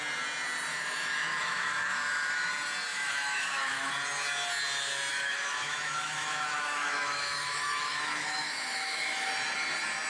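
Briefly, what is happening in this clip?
Handheld angle grinder with a thin cutting disc slicing through a colour-coated steel tile roofing sheet, its whine rising and falling as the disc loads up in the cut.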